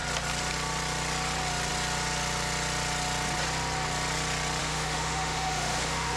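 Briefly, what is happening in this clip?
Log splitter's engine running steadily under load while its hydraulic ram splits maple rounds against the wedge.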